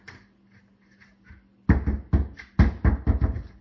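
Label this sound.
hatchet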